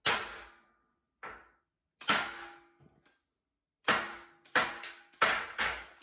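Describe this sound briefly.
About eight sharp metal clanks from a steel power rack and barbell, each with a short ring, irregularly spaced, as the bar and the rack's J-hooks are handled.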